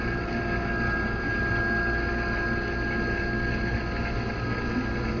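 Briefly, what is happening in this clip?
Steady muffled underwater hum in a swimming pool, picked up by a submerged camera: a constant low rumble with several steady tones running through it.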